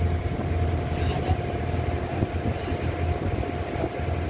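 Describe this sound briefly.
Motorboat engine running steadily under way: a steady low drone with a thin steady tone above it, over the rush of water and wind.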